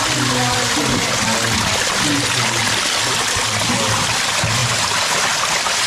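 Small underground waterfall pouring down a rock face and splashing steadily onto the rock below.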